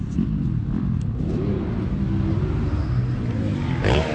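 Single-cylinder four-stroke engine of a 2023 KTM 450 SX-F motocross bike revving up and down as it is ridden, heard from a helmet camera, with a sharp burst of revs about three and a half seconds in.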